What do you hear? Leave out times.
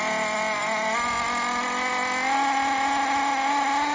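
CMB Evo 45 two-stroke glow engine in a model rigger hydroplane, running out of the water.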